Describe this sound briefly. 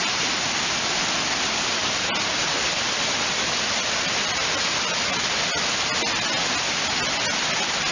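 Rushing white water of the Una river's rapids and small waterfalls, a steady dense roar.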